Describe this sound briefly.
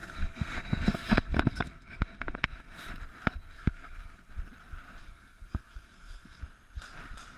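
Footsteps and the rustle and knock of combat kit against a chest-mounted camera as a player moves, with scattered clicks and knocks throughout.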